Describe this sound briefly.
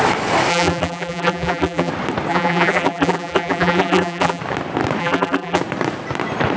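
Aerial fireworks shells bursting overhead in a continuous barrage of bangs and crackles.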